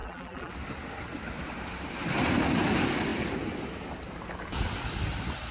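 Small ocean waves washing onto a pebble beach, one wave surging loudest about two and a half seconds in, with wind buffeting the microphone.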